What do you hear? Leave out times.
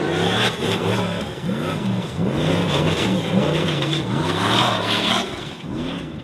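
Formula Offroad buggy's V8 engine revving hard, the pitch rising and falling over and over as the driver works the throttle, with spinning tyres throwing gravel and dirt.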